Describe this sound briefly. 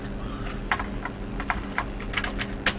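Computer keyboard typing: scattered, irregular keystrokes as a word is deleted and another typed in its place.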